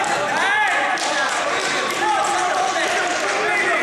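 Several voices calling out over one another from around the mat, mixed and echoing in a large sports hall.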